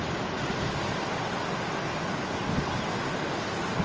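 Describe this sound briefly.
Steady rushing of river water.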